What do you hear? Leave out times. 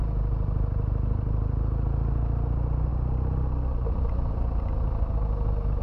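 A BMW motorcycle's engine running steadily while being ridden, heard from the rider's position: a constant low engine drone at an even level.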